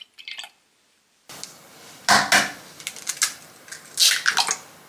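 An egg being cracked by hand into a glass measuring jug of milk: sharp taps about two seconds in, then a louder crunching of shell near the end.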